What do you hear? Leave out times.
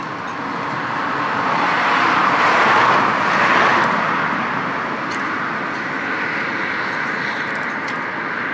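Road traffic passing close by.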